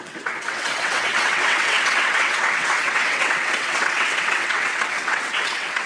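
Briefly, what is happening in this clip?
Audience applauding a finished piano piece.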